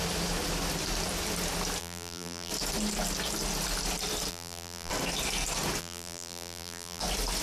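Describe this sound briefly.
Liquid gushing out of a 3-inch overfill prevention valve's drop tube into a tank under gravity filling: a steady rush and splash of the tank filling toward the valve's float shut-off level.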